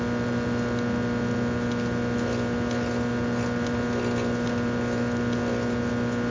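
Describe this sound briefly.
Microwave oven running: a steady electrical hum from its high-voltage transformer and magnetron, with faint scattered ticks.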